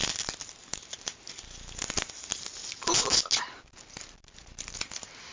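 Wrapping being crinkled and torn off a lanyard and clip by hand, with small clicks and taps throughout; the loudest rustle comes about three seconds in.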